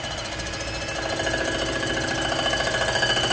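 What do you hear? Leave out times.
Comec ACF200 surfacing machine running, its rotary cutter feeding across a cast-iron IHC C60 cylinder head to skim the gasket face.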